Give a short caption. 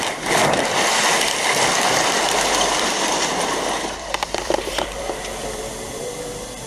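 Dashcam audio from inside a semi truck's cab as it flips onto its side and slides.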